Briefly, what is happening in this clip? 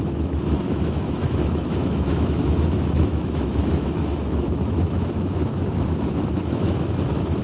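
Honda Forza scooter under way.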